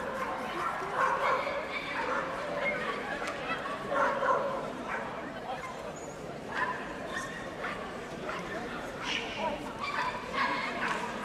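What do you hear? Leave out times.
Dogs yipping and barking at intervals over the steady chatter of a crowd in a large hall.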